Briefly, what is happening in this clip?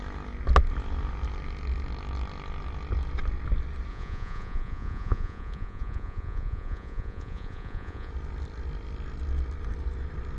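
Riding noise of a motorcycle on a wet road in light rain: wind buffeting the microphone in a steady, flickering low rumble over an even hiss of road and traffic.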